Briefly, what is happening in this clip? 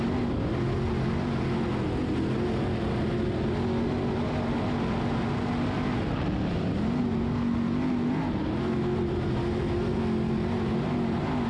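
Dirt Late Model Sportsman's V8, a GM 602 crate engine, running hard at racing speed, heard from inside the cockpit.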